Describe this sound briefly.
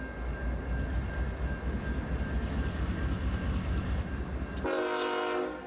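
GE ES44AC diesel-electric locomotive approaching, its diesel engine's deep rumble growing louder.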